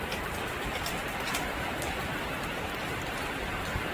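Heavy rain falling on a sheet metal gazebo roof: a steady hiss, with a few faint sharp ticks in the first half.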